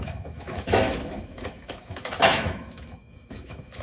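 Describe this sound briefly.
Irregular clunks, knocks and scraping of hands and a meter's test leads working inside a sheet-metal furnace cabinet while the inducer motor's wiring is checked for power.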